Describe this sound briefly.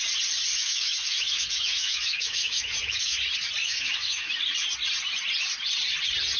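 A large flock of budgerigars chattering all at once.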